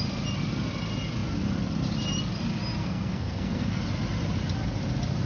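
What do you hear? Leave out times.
Motorcycle and vehicle engines running in a slow traffic jam, heard from among the motorcycle taxis: a steady low rumble of small engines.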